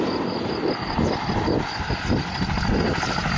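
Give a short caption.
An engine running up and getting steadily louder.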